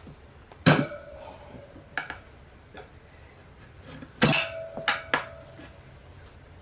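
Steel tire lever clanking against a motorcycle's wire-spoked steel rim while a tire is levered on by hand. A series of sharp metallic clanks; the loudest come about half a second in and about four and a half seconds in, each leaving a short ringing tone.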